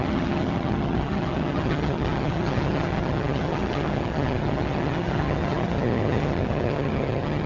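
Cabin noise inside a Scania CN94UB Omnicity city bus under way: a steady mix of engine, drivetrain and road noise, with a few brief knocks and rattles from the interior fittings.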